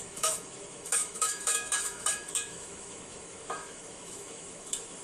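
Metal spoon scraping and clinking against a stainless steel plate and bowl while chopped ingredients are pushed off into the bowl. A quick run of sharp clinks with a short metallic ring comes about a second in, then a couple of single knocks of steel dishes.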